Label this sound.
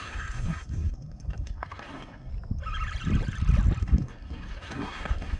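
fish splashing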